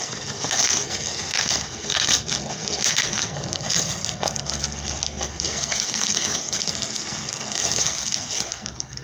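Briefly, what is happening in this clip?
Plastic wrapping and bubble wrap crinkling and rustling in irregular bursts as they are handled and pulled off a parcel by hand.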